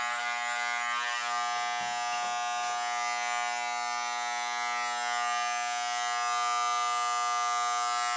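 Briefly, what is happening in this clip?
Electric hair clippers running with a steady buzz while being worked through hair.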